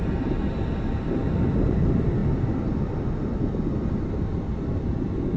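Steady, muffled low rumble of underwater ambient noise picked up through a camera housing, with no distinct clicks or bubbles.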